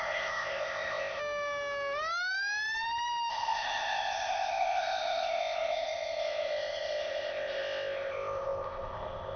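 Fire engine's mechanical siren winding down, spun back up once about two seconds in, then slowly falling in pitch again. A low engine rumble comes in near the end.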